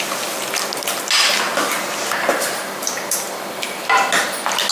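A metal spoon clinking and scraping against the inside of a pressure cooker as thick chicken gravy is stirred, with one sharp clink about a second in and a quick run of clinks near the end.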